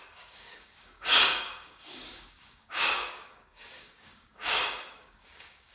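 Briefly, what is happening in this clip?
A man breathing hard through kettlebell swings.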